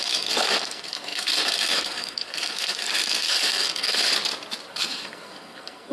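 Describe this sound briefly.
Clear plastic packaging crinkling and rustling in irregular bursts as it is pulled and peeled off taped plastic toy parts.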